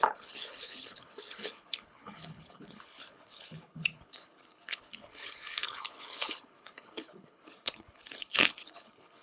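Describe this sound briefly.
Two people chewing and smacking as they eat rice and smoked pork by hand, with wet mouth clicks and crunches.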